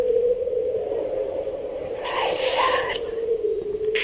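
A faint steady hum on one pitch, with a brief soft, whispered voice a little over two seconds in.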